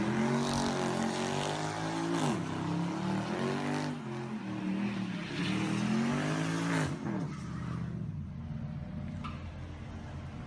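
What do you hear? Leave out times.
Mercedes-AMG C63 V8 engines revving hard in three short scenes. First comes a low rumble.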